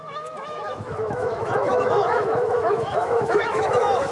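A pack of hunting hounds yelping and baying all at once in a dense clamour. It grows louder about a second in.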